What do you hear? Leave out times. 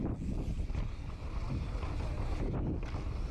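Wind buffeting the microphone of a helmet-mounted camera as a mountain bike rides fast, mixed with the rumble and rattle of the bike and its tyres rolling over the ground.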